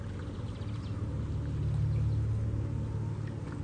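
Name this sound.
road traffic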